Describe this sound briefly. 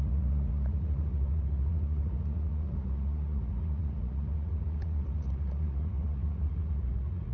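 Mitsubishi Lancer Evolution 8's turbocharged 4G63T inline-four heard from inside the cabin while driving at about 30 mph and around 2,000 rpm, with road noise. The engine note climbs slightly.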